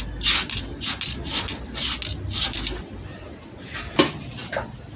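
Metal coins, Kenyan shilling coins, clinking and sliding against each other on a wooden tabletop as they are pushed and counted by hand, about two clinks a second, stopping about two and a half seconds in.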